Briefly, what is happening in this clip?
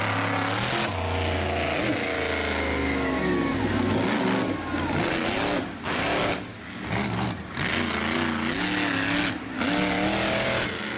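Monster truck engine revving hard in repeated surges, its pitch rising and falling as the throttle is worked.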